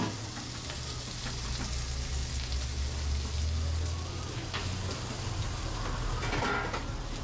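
Hot dogs, onions and peppers sizzling on a flat-top griddle, with a steady low hum underneath and a few sharp clicks of metal tongs against the griddle. The sizzle cuts off suddenly near the end.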